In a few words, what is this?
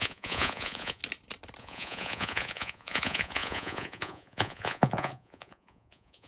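plastic bag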